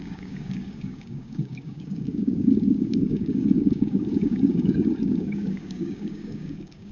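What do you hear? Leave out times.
Underwater scuba bubbles.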